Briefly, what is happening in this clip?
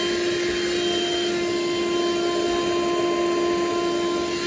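Small bagless vacuum cleaner running steadily, its motor giving a constant whine that wavers slightly now and then.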